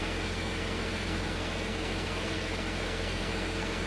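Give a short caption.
Stick-welding arc crackling and sizzling on a 4-inch steel pipe joint.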